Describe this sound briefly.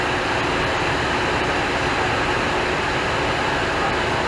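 Single-engine light aircraft's piston engine and propeller running steadily in flight, a loud, even drone heard from the cockpit.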